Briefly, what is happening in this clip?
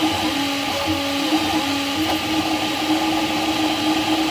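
Prusa MK4 3D printer printing at 90 mm/s.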